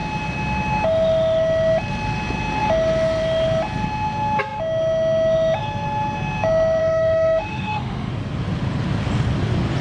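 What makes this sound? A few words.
level-crossing alarm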